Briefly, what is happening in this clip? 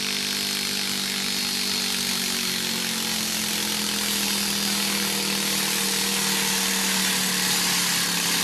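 Small garden pulling tractor engine running at a steady pitch under load, growing gradually louder.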